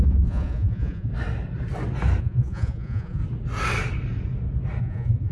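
A pair of heavy dumbbells set down hard on a rubber gym floor with a loud dull thud right at the start, fading over about a second. Then a man's heavy, gasping breaths from exertion, one sharper gasp about three and a half seconds in.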